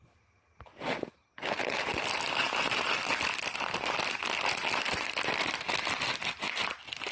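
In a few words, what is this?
plastic bag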